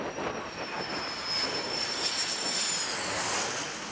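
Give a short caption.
A MiG-29's twin Klimov RD-33 turbofans on landing approach, passing low overhead.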